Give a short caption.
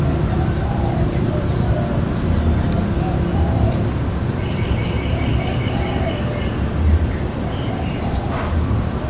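Several small birds chirping and trilling in the trees.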